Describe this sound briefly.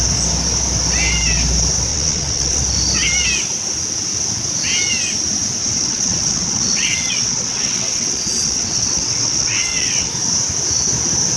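Evening insect chorus, a steady high trilling of crickets.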